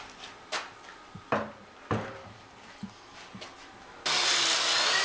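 Several sharp wooden knocks as boards are handled. About four seconds in, a corded electric drill starts and keeps running, boring into a board through a pocket-hole jig, its motor whine wavering up and down.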